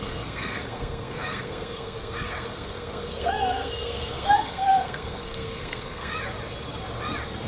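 Birds calling repeatedly: short chirps about once a second, with a few louder, lower calls around the middle, over a steady hum.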